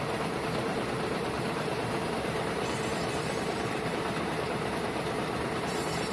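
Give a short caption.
Wire-harness braiding machine running, its bobbin carriers circling around the braiding point in a steady, dense mechanical clatter.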